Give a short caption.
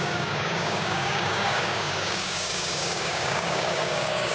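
Pre-1910 antique racing motorcycles running flat out around a dirt track. Their engine noise swells and fades as the bikes pass, with the engine note sliding in pitch.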